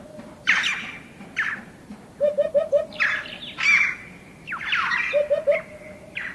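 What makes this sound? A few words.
hoopoe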